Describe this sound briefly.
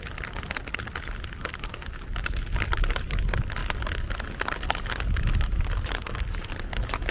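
Steady rain falling, with many close, sharp drop hits over a low rumble.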